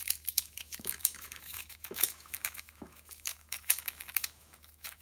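Infinity cube fidget toy being flipped through its folds in the hand, its blocks and latch hinges making many quick, irregular clicks.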